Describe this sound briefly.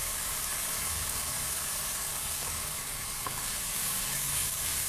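Garlic, ginger and scallion sizzling in a wok with a splash of soup stock, stirred with a wooden spatula. The sizzle is steady, and the spatula knocks lightly against the pan a few times.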